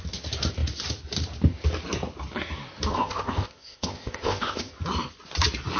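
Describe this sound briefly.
Eight-week-old English Springer Spaniel puppies play fighting, with little growls and brief cries among a dense run of irregular scuffles and knocks.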